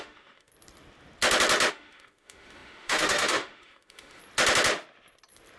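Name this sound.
rifle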